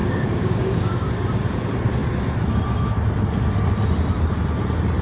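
Small engines of railroad speeder cars running, a steady low hum.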